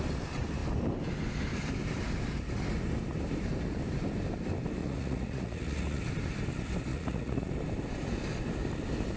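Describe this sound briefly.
Heavy diesel engines of a Liugong wheel loader and a Mitsubishi Fuso dump truck running, a dense, steady rumble.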